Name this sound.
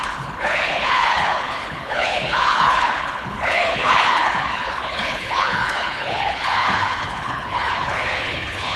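cheerleaders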